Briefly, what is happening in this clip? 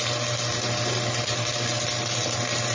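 Stick (shielded metal arc) welding on steel.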